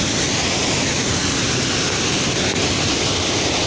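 Waterfall: a steady rush of falling water, with one light click about three seconds in.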